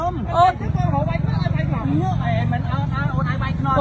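People talking, in speech the recogniser could not transcribe, over a steady low rumble.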